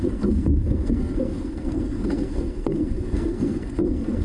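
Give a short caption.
Six-person outrigger canoe being paddled: a steady rush of water and wind with a low rumble, broken by a few sharp knocks from the paddling.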